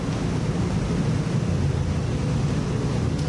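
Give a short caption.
Loud, steady rushing noise with a low hum underneath and no distinct events.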